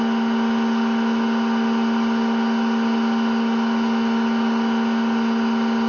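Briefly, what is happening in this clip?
Steady electric motor hum from a machine running in the background, with a few faint ticks.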